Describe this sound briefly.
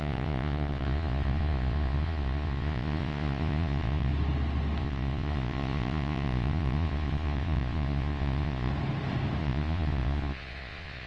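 Flood-control pumping station pumps running under load, a steady low drone with a rush of moving water, as floodwater is pumped out through the discharge pipes.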